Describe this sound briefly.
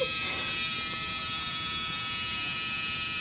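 Tattoo machine buzzing steadily with the needle running in skin, as the artist draws the outline of a small tattoo on a foot.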